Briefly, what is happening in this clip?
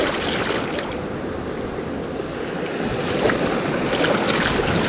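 Salt water sloshing with irregular small splashes as mud crab halves are rinsed by hand to wash out the guts.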